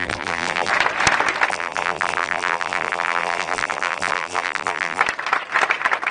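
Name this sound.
applause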